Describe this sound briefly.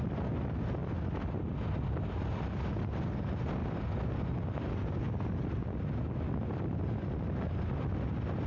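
Wind rushing over the microphone of a moving two-wheeler, mixed with its running and road noise, steady throughout.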